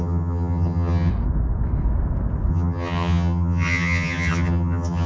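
Steady low wind rumble on the microphone, with a short warbling high-pitched chirp about three and a half seconds in, a brief hiss shortly before it, and a few faint clicks.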